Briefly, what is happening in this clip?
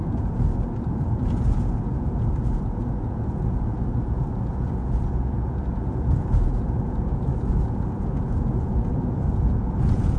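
Car cabin road noise while driving at town speed: a steady low rumble of tyres and engine, with a few brief clicks along the way.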